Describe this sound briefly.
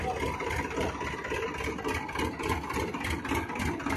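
Swaraj 744 FE tractor's three-cylinder diesel engine running with a rapid, even beat.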